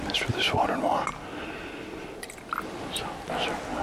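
A priest's quiet, almost whispered prayer in two short phrases, with a few light clicks in between.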